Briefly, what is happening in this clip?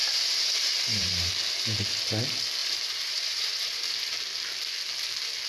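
Lentil and chickpea-flour fritter batter sizzling in hot oil in a cavity pan.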